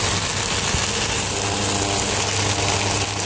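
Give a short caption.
Or suan (starch-and-egg omelette with oysters, mussels and shrimp) frying in oil in a nonstick pan, sizzling, with the spatula scraping and tapping the pan in scattered clicks.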